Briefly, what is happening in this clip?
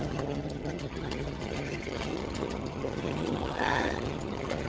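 Surf surging and washing against the rocks of a jetty, with wind rumbling on the microphone.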